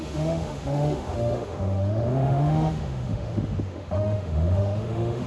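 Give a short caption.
A 4x4's engine revving hard under load over rough ground. Its pitch rises and falls again and again as the throttle is worked.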